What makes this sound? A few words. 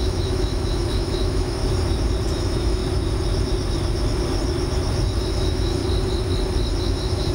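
insect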